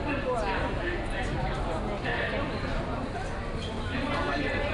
walking in the Creative Park, Binaural recordings, Sony PCM D50 + Soundman OKM II
Taipei City, Taiwan